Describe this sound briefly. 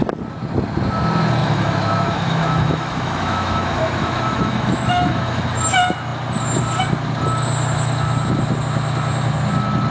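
Fire engine's diesel engine running at low speed while it reverses, its backup alarm beeping steadily at an even pace.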